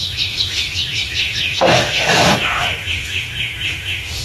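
A songbird's long rapid trill of short high chirps, about six a second, slowly dropping in pitch and stopping near the end. About two seconds in come two brief soft noises, the louder first.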